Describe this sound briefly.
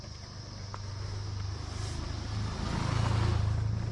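A motorcycle approaches and passes close by.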